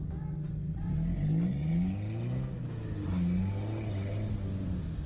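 Pickup truck engine revving up and down as it drives into a mud pit, rising in pitch about a second in and again about three seconds in.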